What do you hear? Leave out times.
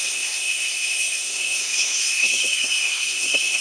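Phoenix 3-channel mini RC helicopter's small electric motors and rotor blades whining at a high pitch in flight.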